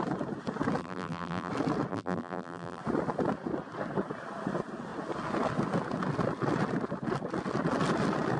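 The three Pratt & Whitney PW4460 turbofan engines of a McDonnell Douglas MD-11F rumble during its landing roll. Gusty wind buffets the microphone over it, in uneven swells and thumps.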